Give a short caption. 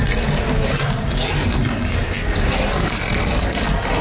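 Small box cutter slicing along the packing tape of a cardboard bike box, with scraping and rustling of the cardboard and many irregular sharp clicks over a low handling rumble.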